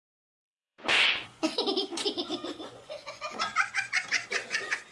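A sudden loud hiss about a second in, then hearty laughter in quick, rapid pulses.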